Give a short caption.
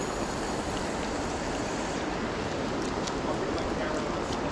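River current running steadily over a shallow gravel riffle.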